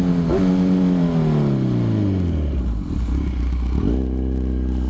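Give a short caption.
Kawasaki Z1000 R's inline-four engine pulling up a steep incline.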